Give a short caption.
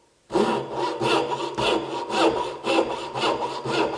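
Dovetail saw (a hand backsaw) cutting into a board clamped in a Moxon vise. A short first stroke, a brief pause.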